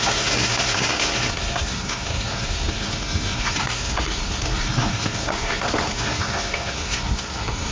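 River otters moving in swamp water: scattered small splashes, drips and sharp clicks over a low background hiss.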